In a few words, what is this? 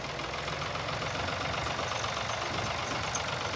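backhoe engine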